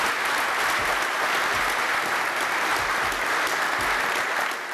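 Audience applauding, many hands clapping together in a dense patter that fades out near the end.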